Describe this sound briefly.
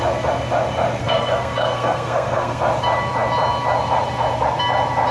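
Steam exhaust chuffs from the sound system of an HO-scale Broadway Limited Southern 610 model steam locomotive, in a quick even rhythm over a steady low hum.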